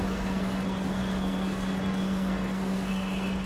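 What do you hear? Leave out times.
Metro train standing at the platform, its equipment running with a steady low hum over a constant wash of station noise.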